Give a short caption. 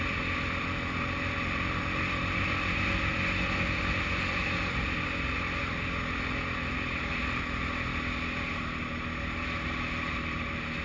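ATV engine running steadily under way, its pitch drifting gently as the rider holds speed.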